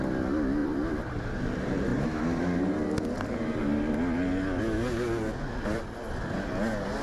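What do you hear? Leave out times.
Dirt bike engine under a rider at speed, revving up and down over and over as the throttle opens and closes through the gears.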